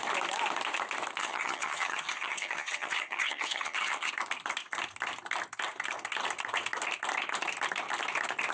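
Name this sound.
applause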